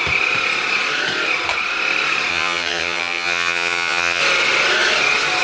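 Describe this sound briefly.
Cordless stick vacuum cleaner running with a steady high whine, cutting in and out sharply.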